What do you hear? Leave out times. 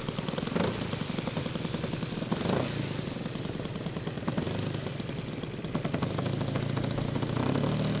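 Radio-controlled F4U Corsair model's propeller engine: loud through the takeoff run, rising in pitch and settling into a steady note as the plane climbs away and fades.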